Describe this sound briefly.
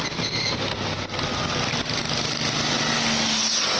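Yamaha motorcycle engine running steadily while riding, under a constant rush of wind and road noise.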